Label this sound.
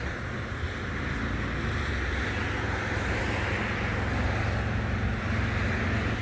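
traffic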